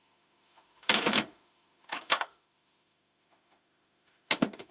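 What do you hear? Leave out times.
Scattered sharp clicks and clacks of plastic and metal parts being handled inside an open desktop computer case.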